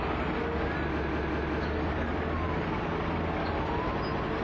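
An emergency vehicle siren wailing faintly, its pitch slowly rising and falling, over a steady wash of street and traffic noise with a low hum.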